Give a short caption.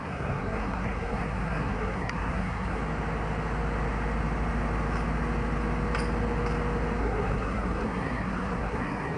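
Heavy diesel engine running steadily at idle.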